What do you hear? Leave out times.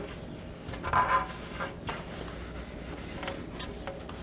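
Cloth rag rubbing back and forth over a painted motorcycle gas tank, wiping it down with mineral spirits to clean off paint residue before sealing. The rub is continuous.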